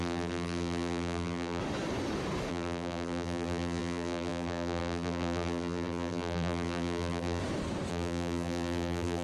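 Mixed freight cars of a manifest train (covered hopper, gondola, tank cars and boxcars) rolling past: a steady, loud noise of steel wheels running on the rails.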